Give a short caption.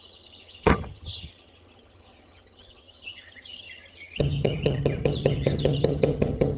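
Birds chirping and twittering throughout.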